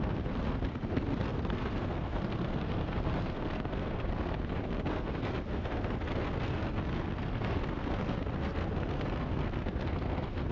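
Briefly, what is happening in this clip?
Steady wind noise buffeting the microphone while a Can-Am Ryker 900 three-wheeled motorcycle cruises at road speed, the drone of its three-cylinder engine underneath.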